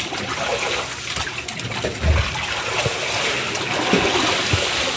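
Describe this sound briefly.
Sea water lapping and trickling against the side of a small fishing boat: a steady wash with a few faint knocks.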